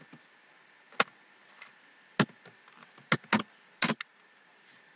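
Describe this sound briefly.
Computer keyboard being typed on.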